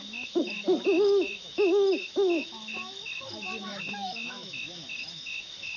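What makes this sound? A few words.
cricket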